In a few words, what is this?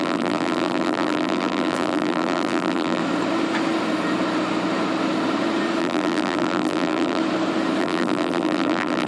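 backhoe loader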